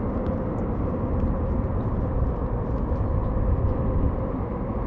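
Steady low wind rumble on the microphone, with a few faint small clicks from handling the fish and fly.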